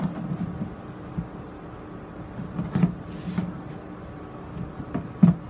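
Black plastic grid mounting board with a moss-balled staghorn fern being handled and turned over on a plastic box: a series of light knocks and clatters, with a brief rustle in the middle and the loudest knock as it is set down near the end.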